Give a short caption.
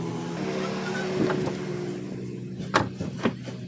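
Sharp knocks and taps from a rubber car floor mat being pulled out of the footwell and handled.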